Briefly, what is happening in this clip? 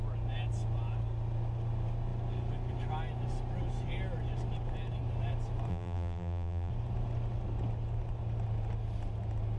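Polaris Ranger XP 1000 Northstar side-by-side driving along a field track, heard from inside its closed cab.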